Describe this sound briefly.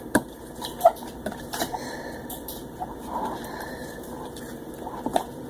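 Slime being stirred as foaming hand soap is mixed in.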